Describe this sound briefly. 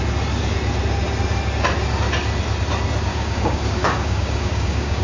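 A 2010 Camaro SS's 6.2-litre V8 idling steadily through ARH long-tube headers and a full aftermarket exhaust, a deep low rumble.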